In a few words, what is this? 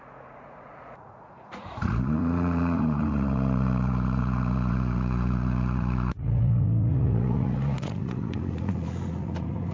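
car engine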